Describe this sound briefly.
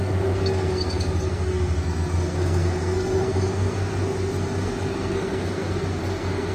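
Komatsu crawler bulldozer's diesel engine running under load while pushing dirt. The engine note steps up and down a few times, with a steady whine riding over it.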